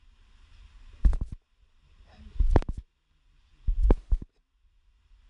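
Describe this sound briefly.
Low rumble of handling and wind noise on a handheld camera's microphone while the camera is carried up over rock.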